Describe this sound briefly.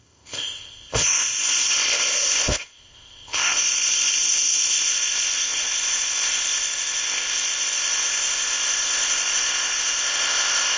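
AC TIG welding arc on thin cast aluminum, set at 70 amps: a loud, steady electric buzz.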